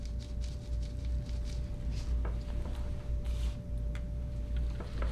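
Ground peanut shells sprinkled by hand onto vegetable scraps and compost in a worm bin: faint, scattered pattering with a few light ticks.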